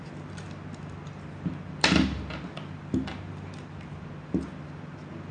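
LEGO plastic pieces being pulled apart, with wheels taken off the model and set down on the table: a few scattered short clicks and knocks, the sharpest about two seconds in.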